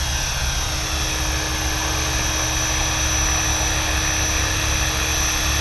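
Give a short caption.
Align T-Rex 550E electric RC helicopter in flight: the steady whine of its electric motor and gears with the whirr of the rotor blades, the blade sound sweeping up and down in pitch as it moves about.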